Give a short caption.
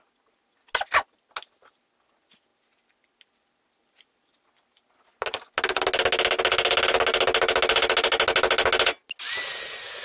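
A few light knocks.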